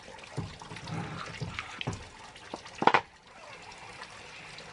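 Lemonade being sipped through a straw from a plastic tumbler: a few irregular sucking, liquid slurps, the loudest about three seconds in.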